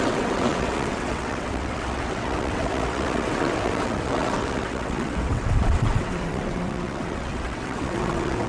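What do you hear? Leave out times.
Steady ambience of wind and water.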